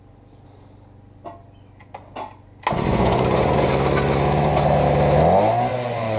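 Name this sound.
tiller engine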